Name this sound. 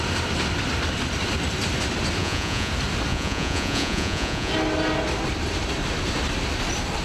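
freight train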